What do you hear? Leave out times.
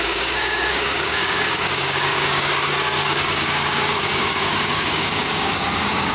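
Diesel engine of an XD958G 5-ton wheel loader running under load.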